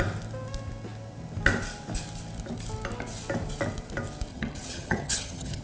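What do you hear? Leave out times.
A wooden spoon stirring and scraping green curry paste as it fries in coconut cream in a stainless steel saucepan, with a steady sizzle and irregular scrapes against the pan.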